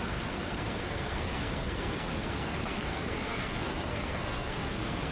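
Steady, even outdoor background noise with no distinct event standing out.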